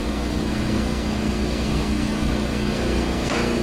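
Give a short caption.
Steady machine hum in a workshop.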